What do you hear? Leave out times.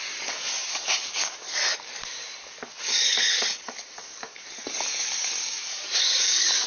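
Puppy sniffing and snuffling right at the microphone.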